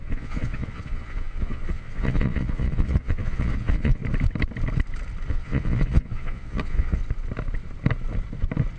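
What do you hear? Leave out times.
Mountain bike (a Giant Trance X3) riding fast over a rocky, gravelly dirt trail, heard from a chest-mounted GoPro: continuous wind rumble on the microphone with a constant clatter of knocks and rattles from tyres and bike over stones.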